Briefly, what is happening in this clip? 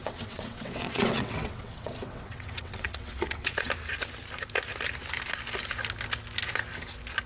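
Hand tools working rubber heater hoses off the heater core fittings: pliers on a spring hose clamp and the hoses twisted back and forth, giving scattered clicks, scrapes and rubber rubbing.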